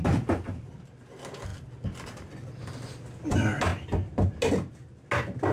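Irregular knocks and clatters with short creaks from old wooden wall boards being handled and knocked loose; the saw is not running.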